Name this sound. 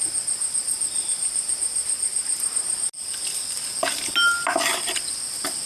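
insects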